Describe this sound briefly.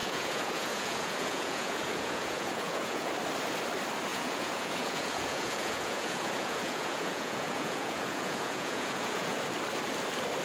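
Muddy floodwater rushing and churning in a strong, steady current: river water pouring across land through a breached embankment.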